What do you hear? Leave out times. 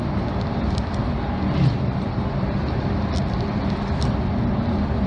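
Passenger train running at speed, heard from inside the carriage: a steady low rumble of wheels on rail and running gear, with a faint hum that comes and goes and scattered light clicks.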